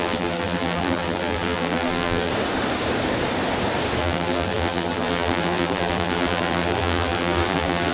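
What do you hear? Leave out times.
Steady, unbroken rush of falling water from a waterfall in full monsoon flow.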